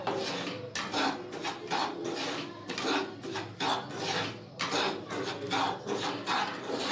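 Wooden spatula stirring and scraping dry semolina around a nonstick pan, with rasping strokes at roughly two a second, as the rava dry-roasts on medium heat.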